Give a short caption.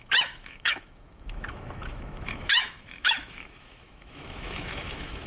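French bulldog puppies.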